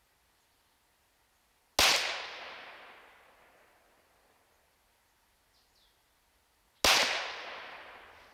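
Two shots from a .22 PCP air pistol, about five seconds apart, each a sharp crack followed by a long fading echo.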